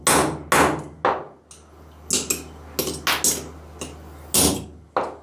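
Hand hammer striking a rusted pair of pliers held against a steel ring, with sharp metal-on-metal blows. Several heavy blows come about half a second apart at the start, then a run of lighter taps, then another heavy blow and two lighter ones near the end.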